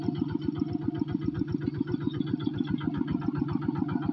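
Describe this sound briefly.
Single-cylinder diesel engine of a two-wheel walking tractor chugging with rapid, even firing pulses as it pulls a loaded trailer over muddy ground.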